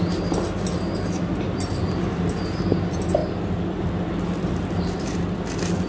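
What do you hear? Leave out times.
Knife sawing through a crisp grilled sandwich: irregular crackling and scraping as the blade cuts the toasted bread.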